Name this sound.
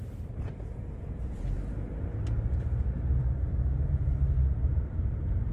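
car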